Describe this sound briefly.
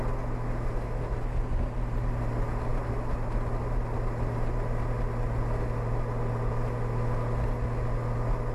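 Honda Gold Wing flat-six motorcycle cruising at highway speed: a steady engine drone with wind and road noise.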